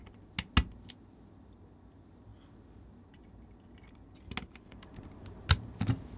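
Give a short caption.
Scattered sharp clicks and taps of mechanical keyboard parts being handled, not steady typing.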